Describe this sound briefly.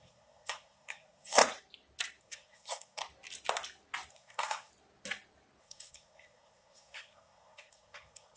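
Boots treading on crushed fruit and snacks on a hard floor.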